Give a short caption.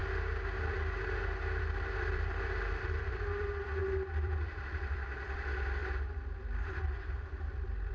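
Deutz-Fahr Agrosun tractor's diesel engine running steadily under way.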